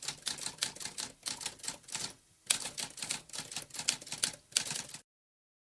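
Typewriter keys typing in a rapid run of sharp clacks. There is a short pause a little over two seconds in, then more typing that stops suddenly about five seconds in.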